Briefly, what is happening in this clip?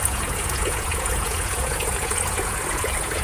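Water pouring steadily from a PVC pipe into a tarpaulin fish pond, splashing continuously on the water surface.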